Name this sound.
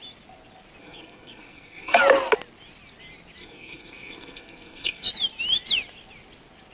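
bird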